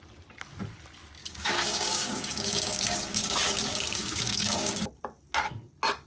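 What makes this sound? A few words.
running water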